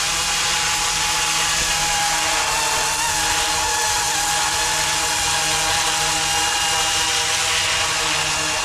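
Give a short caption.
Goosky E2 200-size electric RC scale helicopter in flight.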